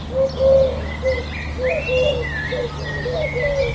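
A pigeon cooing in a run of short, low, repeated notes, with another bird's higher whistled notes sliding above it. A steady low hum runs underneath.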